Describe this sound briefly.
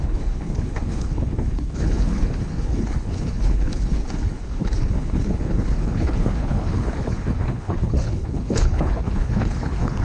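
Downhill mountain bike ridden fast on a dirt trail: steady wind rush on the microphone with tyre rumble, and frequent short rattles and clicks from the bike over the bumps.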